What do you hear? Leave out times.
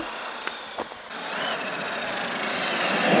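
Arrma Kraton EXB 1/8 RC truck's electric motor and drivetrain whining at full throttle, with tyre noise on asphalt, as it speeds past.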